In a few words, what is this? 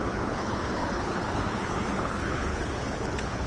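flowing water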